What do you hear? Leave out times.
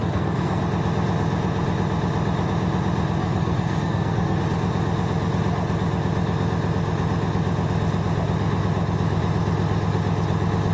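Lxd2 narrow-gauge diesel-hydraulic locomotive's engine running steadily under heavy load as it struggles on wet rails to pull four empty standard-gauge wagons on transporters.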